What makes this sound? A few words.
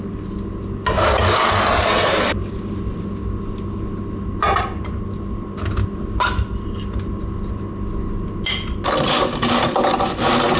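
spoon stirring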